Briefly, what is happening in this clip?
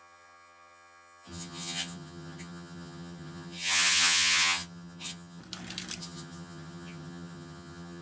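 Baking preparation sounds over a faint steady hum.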